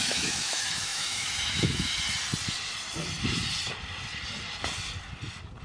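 Diet Coke and Mentos eruption: carbonated soda hissing as it foams and sprays out of the neck of a 2-litre bottle held under the hands, the hiss loudest at the start and slowly dying away over the next few seconds.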